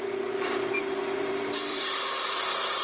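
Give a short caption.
Wood lathe running with a Vega duplicator's cutter shaving a thin walnut spindle: a steady motor hum under continuous cutting noise.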